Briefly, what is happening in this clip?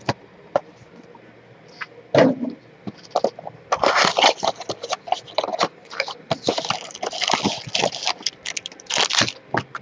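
Cellophane shrink-wrap crinkling and tearing as it is stripped off a small cardboard box of trading cards, along with the cardboard box and foil card packs being handled. Two long stretches of crackling and clicking, with a short pause between them.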